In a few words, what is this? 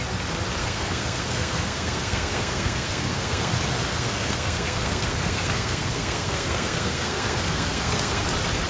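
rain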